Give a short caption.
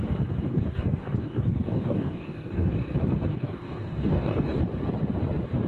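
Steady rumbling road noise from a moving vehicle travelling at speed, with wind buffeting the microphone.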